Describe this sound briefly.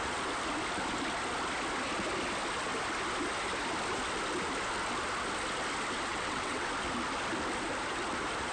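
Steady rush of falling water, as from a spa spillway pouring into a pool, unchanging throughout.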